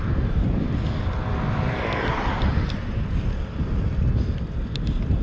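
Wind buffeting the camera's microphone while riding a bicycle, over a steady low rumble from the tyres on the road. A couple of sharp clicks come about five seconds in.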